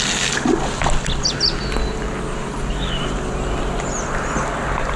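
Baitcasting reel handled as a lure retrieve begins: two sharp clicks about a second in, with a few short bird chirps over a faint steady background.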